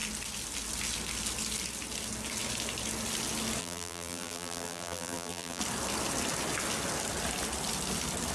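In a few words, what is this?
fountain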